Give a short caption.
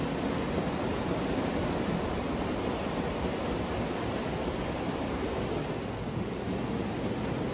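Lionel O gauge toy trains running on three-rail tubular track: a steady, even rumble of wheels and motors from more than one train at once.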